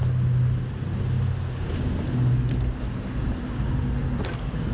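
A vehicle engine idling close by: a steady low hum, with one short click about four and a half seconds in.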